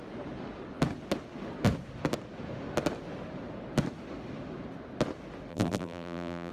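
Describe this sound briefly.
Fireworks display.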